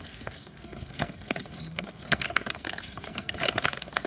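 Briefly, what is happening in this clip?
Plastic blister packaging and cardboard box crinkling and crackling while an action figure is unpacked by hand, with many irregular clicks and rustles.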